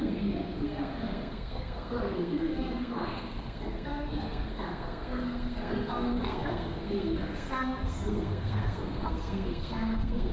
台灣高鐵台中站, Taiwan - Walking through the station
Walking through the station, From the station hall to platform
Taichung City, Taiwan, 30 April 2015